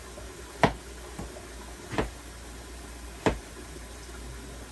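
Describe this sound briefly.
Chef's knife chopping an onion on a plastic cutting board.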